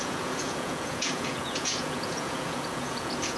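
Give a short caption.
Light, irregular metallic clicks from a feeler gauge and piston ring being handled while the ring's end gap is measured, about eight in all.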